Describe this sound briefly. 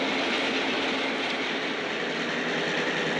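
Passenger train hauled by EMD F9 diesel locomotives running past at speed, with steady engine drone and wheel-on-rail noise.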